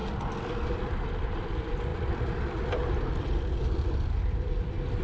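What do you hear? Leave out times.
Wind buffeting a chest-mounted action camera's microphone while riding a bicycle, a heavy rumble, over a steady drone of traffic.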